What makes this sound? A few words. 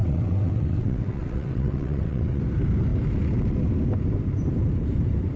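truck engine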